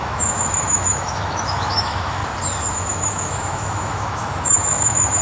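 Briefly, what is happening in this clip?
Woodland songbirds calling.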